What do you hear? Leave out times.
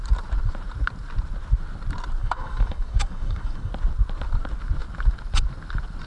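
Mountain bike ridden fast over a rough forest dirt trail, picked up by an action camera on the rider: a constant heavy rumble of wind on the microphone mixed with the bumping and rattling of the bike over the ground, with scattered sharp clicks.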